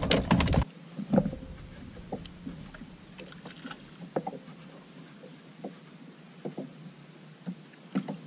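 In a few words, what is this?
kayak gear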